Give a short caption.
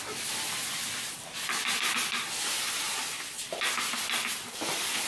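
Paintbrush scrubbing concrete stain onto a concrete floor in short, scratchy strokes.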